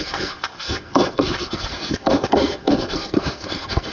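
Stylus tapping and rubbing on a hard writing surface while words are handwritten: a series of short, light taps, about two a second, with soft scratching between them.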